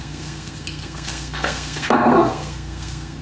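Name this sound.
utensil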